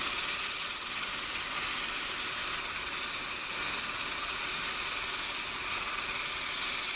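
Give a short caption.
Canadair CL-415 water bomber's twin turboprop engines running on the ground: a low propeller drone under a steady turbine whine.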